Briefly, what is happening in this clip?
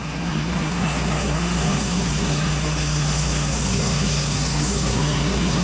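EZ Boardwalk 40 bandsaw mill running steadily, its engine driving the band blade through a softwood log.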